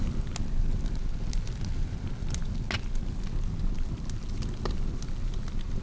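Wood campfire crackling: scattered small snaps over a steady low rumble, with two louder pops, one about halfway through and one near the end.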